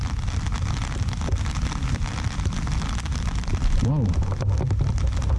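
Rain falling steadily on an umbrella held just above the microphone: a dense, even hiss of many small drop hits.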